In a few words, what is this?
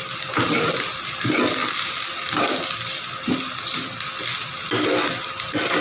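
frying pan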